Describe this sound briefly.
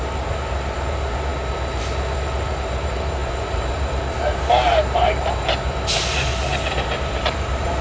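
CSX EMD diesel-electric locomotive idling while stopped, a steady low rumble with a faint steady hum above it.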